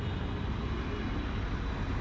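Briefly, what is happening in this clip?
Steady close street traffic on a wet road: engines of cars and three-wheeled CNG auto-rickshaws running past, with a low rumble and tyre noise, and a few faint short horn toots in the distance.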